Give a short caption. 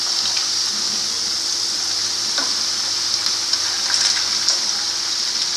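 Shredded potato snacks frying in hot oil in a pan: a steady sizzle dotted with small pops and crackles.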